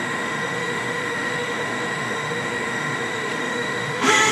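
Lulzbot Mini 3D printer running, a steady hum with several held whining tones from its fans and motors. About four seconds in, it gives way to a louder short burst and then a run of tones that step up and down in pitch.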